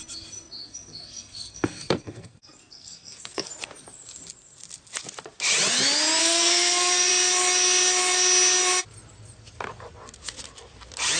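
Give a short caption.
Metabo FMS electric finishing sander switched on.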